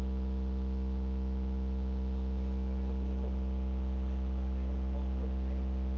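A car sound system's wall of subwoofers playing one steady, very loud deep bass tone for an SPL loudness measurement. The tone holds without a break.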